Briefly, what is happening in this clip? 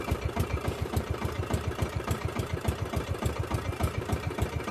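Bangka outrigger boat's engine running steadily under way, an even, fast chugging.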